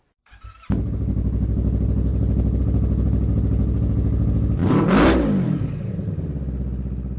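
Motorcycle engine coming in abruptly about a second in and running steadily, with one quick rev (pitch rising then falling) about five seconds in, then fading out near the end.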